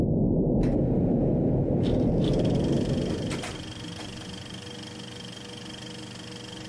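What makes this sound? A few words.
gong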